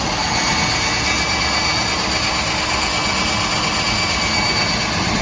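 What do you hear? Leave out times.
Power drill running steadily with a spade bit boring into MDF board, its motor whine over the cutting noise.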